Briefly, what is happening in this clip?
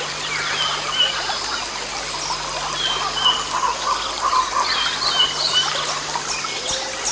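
Rainforest ambience of calling creatures.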